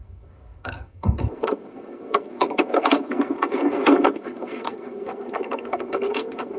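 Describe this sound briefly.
Small metal bolts and an Allen key clicking and rattling against each other and the wooden chair frame while a flat-pack dining chair is put together by hand. The sharp clicks come irregularly.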